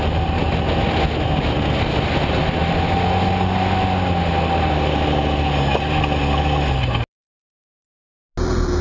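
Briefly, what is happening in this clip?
ATV engine running under throttle across sand, its pitch rising and falling.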